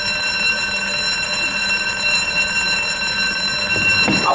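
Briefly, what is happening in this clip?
Wall-mounted electric fire alarm bell ringing continuously, a steady metallic ring at an even level.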